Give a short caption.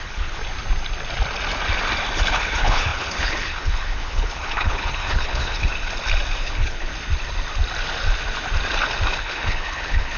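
Small sea waves lapping and washing against shore rocks.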